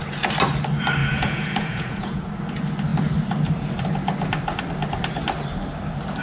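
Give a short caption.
Hand ratchet wrench clicking in short runs as a fastener is worked.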